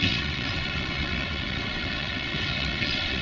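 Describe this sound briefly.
Freight train of open wagons rolling away over the rails: a steady rumble that slowly fades.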